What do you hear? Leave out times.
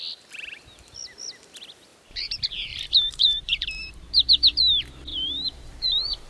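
Wild birds singing.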